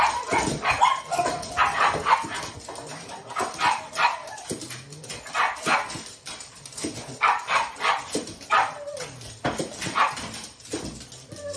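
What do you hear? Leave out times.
Several pugs barking and yipping in repeated bouts, excited at feeding time while their food is being readied.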